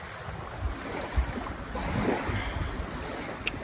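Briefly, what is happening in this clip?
Wind gusting across the microphone in uneven low rumbles.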